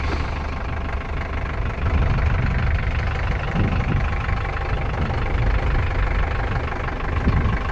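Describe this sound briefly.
A vehicle's engine running steadily, with a continuous rumble and noise throughout.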